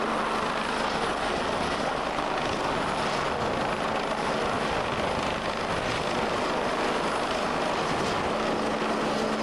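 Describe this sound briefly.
Eurocopter EC145 rescue helicopter running close by.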